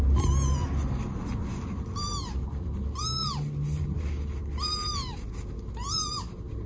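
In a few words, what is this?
kitten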